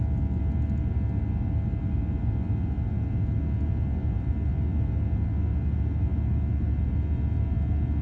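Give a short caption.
Jet airliner's turbofan engines at climb power during takeoff, heard inside the cabin: a loud, steady rumble with a steady whine of several tones over it.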